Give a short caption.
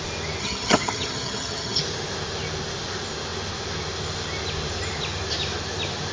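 Honey bees buzzing around open hives, a steady hum.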